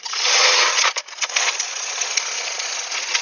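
Brother LK150 knitting machine's plastic carriage being pushed along the needle bed, knitting rows: a steady rattling rustle of the needles being worked, with light clicks and a brief break about a second in.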